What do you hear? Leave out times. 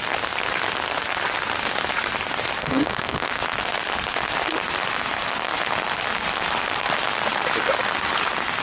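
Steady rain falling and pattering, a dense spread of small drop impacts close by.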